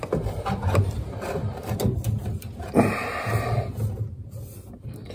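Rubbing and scraping of hands and wiring against the boiler cabinet as a wire is handled and pulled through beside the gas valve, irregular throughout, with one sharper scrape a little after two and a half seconds in.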